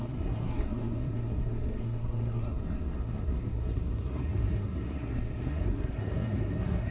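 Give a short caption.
Boeing 737-800 jet engines at takeoff thrust, heard inside the cabin: a loud, steady rumble with whining tones as the airliner rolls down the runway and lifts off.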